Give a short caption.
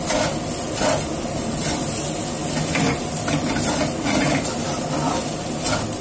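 Shredded cabbage stir-frying in a stainless-steel pan.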